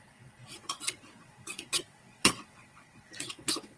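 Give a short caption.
Computer mouse clicking at irregular intervals, often in quick pairs.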